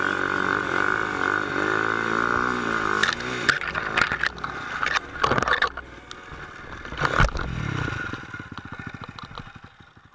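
Husaberg FE 501 single-cylinder four-stroke enduro engine running under throttle with its pitch rising and falling. From about three and a half seconds in comes a series of knocks, clatter and scrapes as the bike goes down in the snowy brush, the loudest thump about seven and a half seconds in. Afterwards the engine keeps running and fades out near the end.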